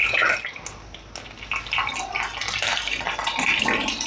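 Tap water running and splashing unevenly as something is washed by hand in a sink, with a few small knocks.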